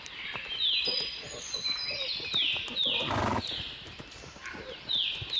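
A herd of horses on the move, hooves clopping, with two louder noisy bursts about half a second and three and a half seconds in. A short high chirp falling in pitch repeats every half second or so.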